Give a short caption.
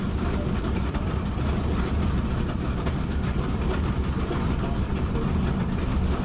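The twin Wright R-2600 fourteen-cylinder radial engines of a B-25 Mitchell bomber running steadily at low power with the propellers turning, as the bomber rolls along the runway.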